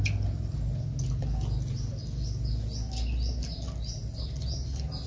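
A small bird chirping in a quick series of short, high notes, mostly in the second half, over a low steady background rumble, with a few faint clicks.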